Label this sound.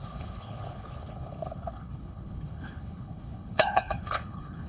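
pouring liquid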